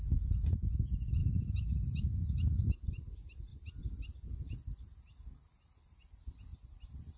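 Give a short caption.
Steady high insect drone from the marsh.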